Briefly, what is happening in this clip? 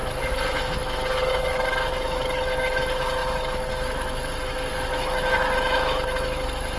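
Coast Guard Dolphin helicopter hovering low over the water, a steady turbine whine over the beat of its rotors.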